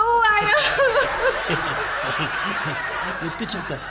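A woman's wavering, tearful voice for about the first second, then audience laughter from many people, steady until near the end.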